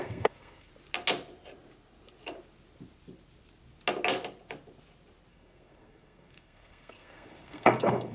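Short metallic clinks and rattles in about six separate bursts, a few of them ringing briefly: bolts and a hex key being handled while a riser is bolted under a CNC machine's X-rail.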